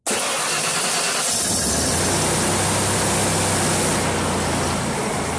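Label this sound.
truck engine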